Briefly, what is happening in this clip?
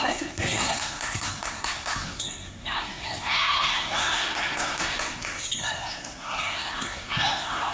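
A basketball being dribbled on a hardwood court, with sneakers squeaking as players run and cut, and voices calling out.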